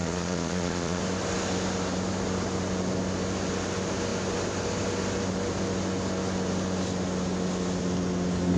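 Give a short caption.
A 3-ton truck's engine running under way, with road noise.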